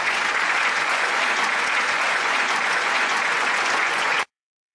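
Applause, many hands clapping at a steady level, cut off abruptly about four and a half seconds in.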